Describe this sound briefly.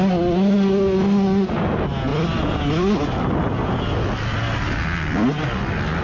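Motocross bike engine heard up close from the onboard camera, revving up and down with the throttle as the bike is ridden around a dirt track. The pitch rises and falls over and over, with several sharp climbs as the rider gets back on the gas.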